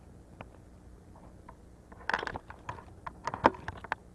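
Handling noise from fingers on a camera and its LED light right at the microphone: after a quiet stretch, irregular clicks, taps and rubbing start about one and a half seconds in, with one sharper click near the middle.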